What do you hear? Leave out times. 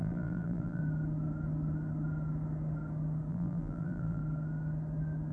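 A steady low machine hum over a rumble, with a faint thin tone above it that steps up and down in pitch.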